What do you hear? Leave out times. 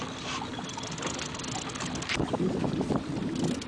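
A boat's motor running steadily.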